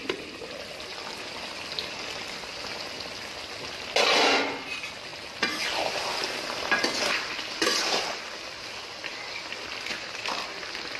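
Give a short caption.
Chicken and potato curry sizzling in an aluminium kadai, with a metal spatula scraping and clattering against the pan now and then as it is stirred.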